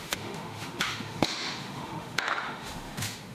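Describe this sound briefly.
A large framed mirror being handled and laid down on a protective floor covering.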